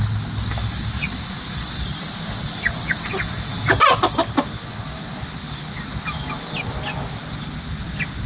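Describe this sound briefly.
A group of young Silkie chickens giving many short, high chirps and clucks as they feed.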